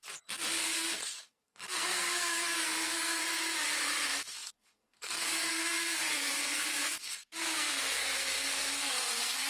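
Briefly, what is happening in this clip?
DeWalt cordless drill with a masonry bit drilling holes into a concrete footing for anchor bolts. It runs steadily in several stretches with brief stops, its pitch sagging slightly under load at times.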